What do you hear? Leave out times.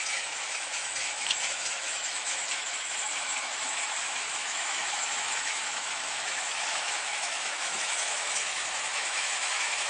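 HO-scale model trains running on the layout's track.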